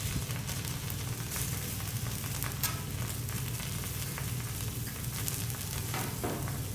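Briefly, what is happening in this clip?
Vegetable slices sizzling on a hot steel teppanyaki griddle, with a few sharp clinks of the metal spatula and fork against the plate.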